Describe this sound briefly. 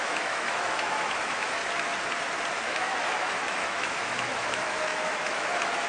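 A large audience applauding steadily.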